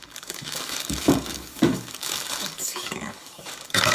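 Thin plastic bag crinkling and rustling as it is pulled off a canvas bag. Two short louder bumps come a little over a second in, about half a second apart.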